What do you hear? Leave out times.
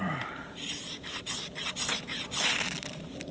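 A large ferrocerium fire steel (ferro rod) is scraped again and again with a Victorinox pocket knife to throw sparks onto tinder. It makes a run of rasping strokes, some short and some longer and louder, at an uneven pace.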